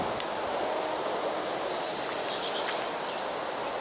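Steady outdoor hiss of tree leaves rustling in the wind, with a few faint short clicks.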